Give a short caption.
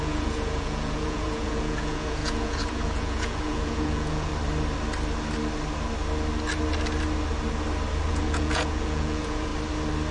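Masonry trowels scraping and tapping as mortar is pressed into concrete-block joints: scattered short scrapes and clicks. Under them runs a steady mechanical hum.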